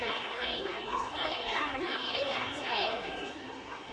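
Schoolgirls' voices, several talking and calling out at once, with no single clear speaker.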